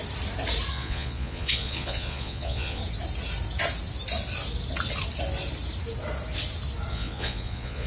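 Steady high-pitched buzzing of insects such as crickets, with irregular soft clicks and smacks of ripe mango slices being bitten and chewed.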